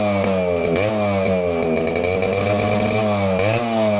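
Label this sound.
motorcycle engine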